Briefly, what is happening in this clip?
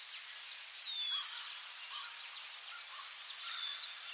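Forest ambience: insects trilling in a steady, high pulsing tone.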